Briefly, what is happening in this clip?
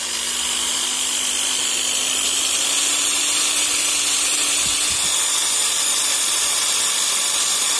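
Electric drill spinning a wire brush disc against the steel head of a masonry hammer, scrubbing off hardened dirt.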